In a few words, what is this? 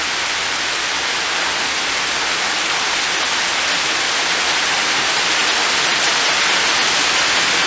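rain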